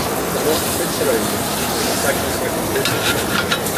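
A spatula scraping melted raclette cheese from a hot metal pan onto a plate, with a few short scrapes in the second half, over a steady hiss and murmur of voices.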